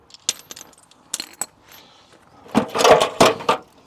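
Light metallic clinks and rattles from a damaged car front wing being worked free of its bracket by hand, with a cluster of louder knocks about three seconds in.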